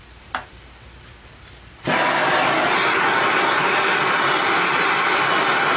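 Two faint clicks. Then, about two seconds in, a gas torch flame comes on suddenly and keeps burning with a steady, loud hiss.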